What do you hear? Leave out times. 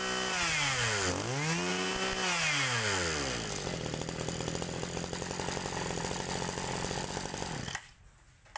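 Mitsubishi TL23 23 cc two-stroke brush-cutter engine running.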